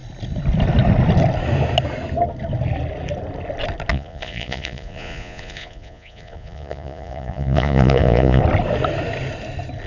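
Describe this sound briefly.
A scuba diver's exhaled bubbles from the regulator, heard underwater.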